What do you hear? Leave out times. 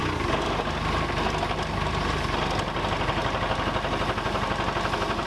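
JCB telescopic handler's diesel engine running steadily with a clattering beat, working the hydraulics as the boom lifts a bucket of coal.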